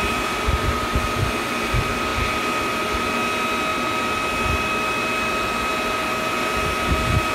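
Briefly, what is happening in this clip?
A small motor's steady whir with a thin high whine, and soft low bumps now and then.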